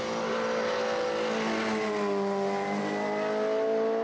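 BMW 320si WTCC touring car's 2-litre four-cylinder racing engine at high revs, accelerating hard out of a hairpin. Its pitch sags slightly about two seconds in, then climbs steadily as it pulls through the gear.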